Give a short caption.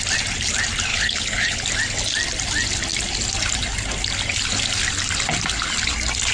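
A thin stream of running water pouring onto a pebbly stone surface and splashing over hands that rub and rinse a plucked waterhen, with a few sharper splashes.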